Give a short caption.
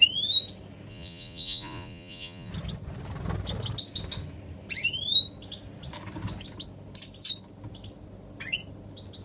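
European goldfinches, a wild-type hen and her young, calling: a running string of short high chirps and twitters.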